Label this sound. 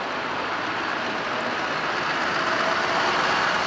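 truck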